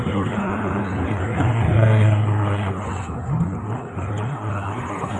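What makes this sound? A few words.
road traffic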